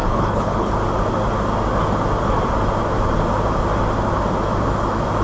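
Steady, low rumbling background noise with a low hum and no distinct events.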